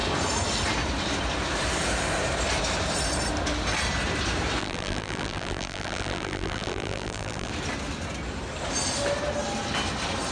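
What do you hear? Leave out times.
Freight train of empty centerbeam flatcars rolling past, steel wheels clicking and clacking on the rails over a steady rumble. The sound gradually gets quieter.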